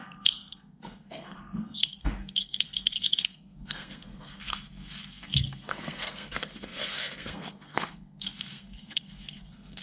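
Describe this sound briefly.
A freshly restored century-old craft knife slicing through a sheet of paper in quick cuts, with the paper crinkling and rustling as it is handled, to test the blade's sharpness.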